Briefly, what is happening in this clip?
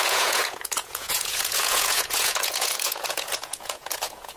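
A package wrapper crinkling as hands handle it, in long stretches broken by a few short pauses.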